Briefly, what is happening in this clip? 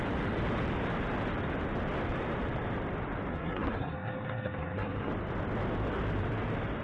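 A moving vehicle: loud, steady engine and rushing noise, with a low hum that comes and goes.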